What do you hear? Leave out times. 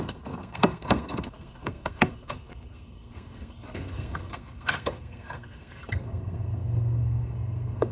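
Irregular clicks, taps and rattles of hand tools, bolts and plastic clips as a car's plastic radiator cover panel is unbolted and pried loose.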